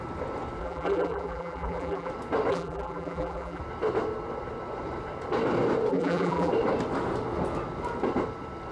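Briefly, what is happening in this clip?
E129 series electric multiple unit running at speed between stations.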